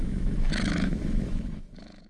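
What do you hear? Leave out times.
A domestic cat purring.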